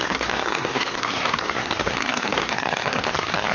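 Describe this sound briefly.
Steady rain falling, a dense patter of drops.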